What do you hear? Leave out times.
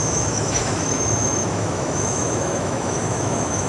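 Crickets chirping steadily in a high, pulsing trill over a low background hum.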